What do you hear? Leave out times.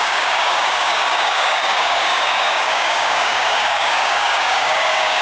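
Baseball stadium crowd giving a standing ovation, a steady, unbroken wash of cheering and clapping.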